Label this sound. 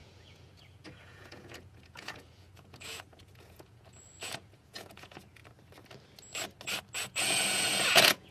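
power tool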